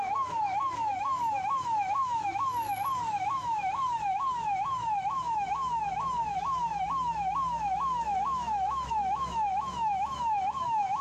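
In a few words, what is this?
siren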